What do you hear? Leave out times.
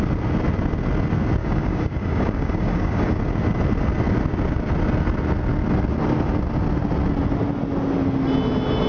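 Sport motorcycle ridden at road speed: the engine runs under a steady rush of wind over the helmet-mounted microphone.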